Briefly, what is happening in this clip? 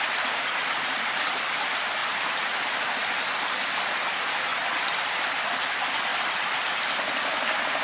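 Light rain falling steadily: an even hiss with scattered small drop ticks.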